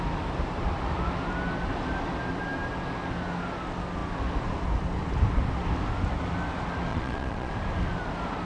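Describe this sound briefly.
An emergency vehicle siren on a slow wail: the tone climbs, holds high.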